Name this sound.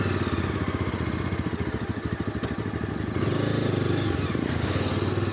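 motorcycle engine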